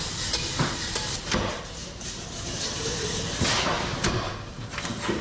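Sharp knocks of a heavy knife chopping into a whole yellowfin tuna's head and backbone on a plastic cutting board: about half a dozen blows at uneven spacing, the loudest about four seconds in.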